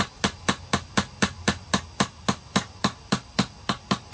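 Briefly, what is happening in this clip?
Small engraver's hammer tapping a steel chisel (tagane) to cut a pine-needle pattern into a silver sake cup.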